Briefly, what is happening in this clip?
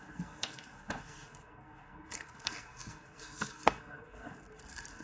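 Scattered light clicks and knocks of objects being handled.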